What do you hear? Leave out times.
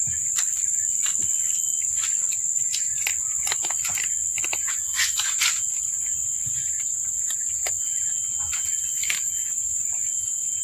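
Insects give a steady, high-pitched drone throughout, while cats chew dry kibble close by in short, scattered crunching clicks.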